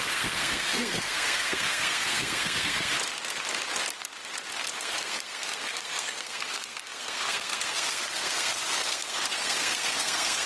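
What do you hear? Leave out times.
Hail and heavy rain pelting pavement and a stone window ledge: a loud, dense hiss of countless small impacts.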